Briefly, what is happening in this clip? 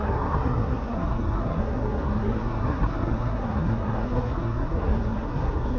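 SOR CN10.5 bus driving, its engine running steadily under road and tyre noise.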